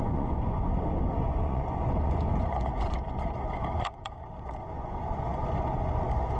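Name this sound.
wind noise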